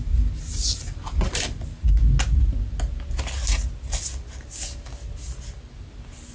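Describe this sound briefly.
Glossy photo prints and a silver foil packet being handled: a series of short slides, taps and rustles as a print is laid down and another is drawn out of its foil wrapper.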